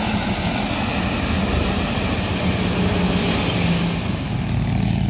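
An Airbus AS350-type light turbine helicopter running on the ground, its turbine and main rotor going steadily with a rapid low rotor chop under a broad rush.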